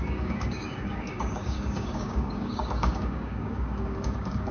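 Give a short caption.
Typing on a Mac laptop keyboard: irregular soft keystroke clicks with occasional louder taps, while birds chirp in the background.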